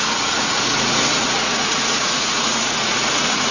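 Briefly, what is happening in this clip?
Portable band sawmill running: its engine and band blade sawing through a squared log in a steady, loud mechanical noise with a faint high whine. It is a test cut to check whether the blade is square to the bunks.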